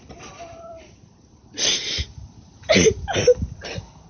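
A person crying: sharp sobbing breaths and sniffles, one about two seconds in and a cluster of three around the three-second mark, with a faint whimper near the start.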